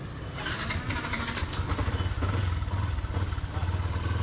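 Stage 2 tuned Yamaha Y15ZR's single-cylinder four-stroke engine running at low revs through its stock exhaust as the bike rolls along slowly, getting louder about one and a half seconds in.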